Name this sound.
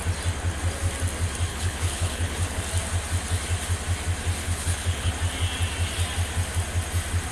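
locomotive engine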